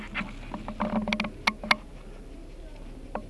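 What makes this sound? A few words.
knocks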